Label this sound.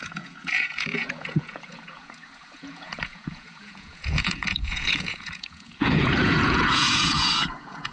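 scuba bubbles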